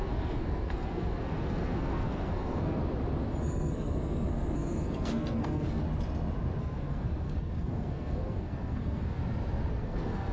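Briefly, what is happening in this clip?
City street traffic heard from a moving bicycle: a steady rumble of cars and buses mixed with wind on the microphone, with a few short clicks.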